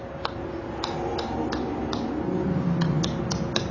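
Sharp human tongue clicks, about three a second, made while echolocating: the clicks are bounced off objects on a table so their echoes show where the objects are and what shape they have.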